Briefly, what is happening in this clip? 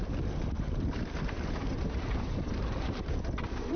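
Wind buffeting the microphone of a mountain bike riding fast down a downhill trail, a steady rushing rumble.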